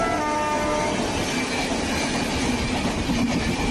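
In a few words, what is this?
train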